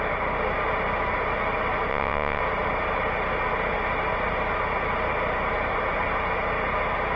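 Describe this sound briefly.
Stationary truck's engine idling steadily, heard from inside the cab.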